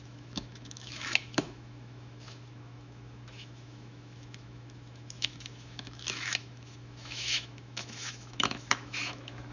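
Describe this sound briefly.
Double-sided tear-and-tape pulled off its roll and torn several times in short rasps, with small taps and rustles of tape and card on a cutting mat.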